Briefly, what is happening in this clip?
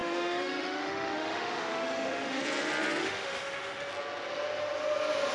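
Several racing superbikes' four-cylinder engines at high revs, their pitch climbing and dropping as they accelerate and change gear.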